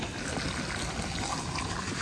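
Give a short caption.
Water poured in a thin stream into glass jars packed with cornelian cherries, a steady trickle and splash as each jar fills for compote.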